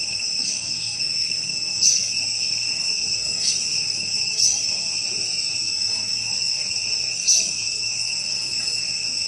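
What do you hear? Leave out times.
Forest insects droning steadily in a high, even tone.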